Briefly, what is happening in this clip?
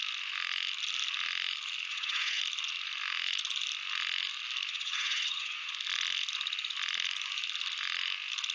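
Dense, continuous chorus of small calling animals, steady and high-pitched.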